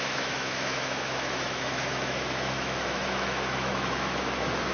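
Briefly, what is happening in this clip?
Outboard motor of a small powerboat running steadily at cruising speed, a constant low engine hum, over a continuous rush of water and wind.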